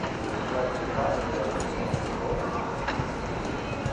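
Hoofbeats of a show-jumping horse cantering across a grass arena, a run of short irregular impacts over a steady murmur of voices.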